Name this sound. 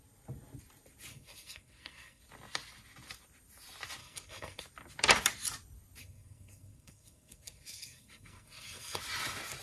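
paper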